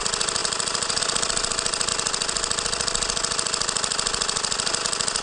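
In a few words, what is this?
model engine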